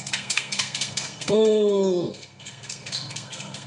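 Light clicking and tapping. Then, about one and a half seconds in, a woman's short closed-mouth hum, a held 'mmm' that drops in pitch as it ends; the hum is the loudest sound here.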